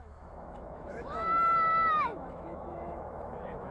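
A person in the crowd calling out a long, drawn-out "two" in the launch countdown, one loud held note lasting about a second, over a steady murmur of crowd and outdoor noise.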